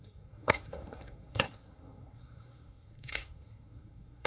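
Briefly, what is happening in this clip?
Hatchet splitting kindling: sharp woody knocks and cracks as the blade strikes and splits small pieces of firewood, in uneven groups of a few strokes with pauses between.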